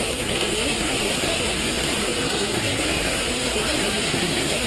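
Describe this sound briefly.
Large waterfall in flood and its swollen river pouring over rocks: a steady rush of falling and churning water.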